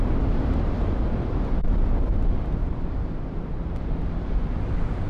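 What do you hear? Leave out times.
Heavy surf breaking against rocks, a constant rough roar that swells and eases as the waves hit, with wind buffeting the microphone.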